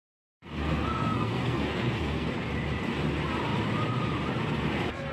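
Fairground ambience, starting after a second of silence: a dense wash of crowd voices and ride machinery, with a few short rising-and-falling high tones over it. About four and a half seconds in it cuts abruptly to a slightly quieter, different mix.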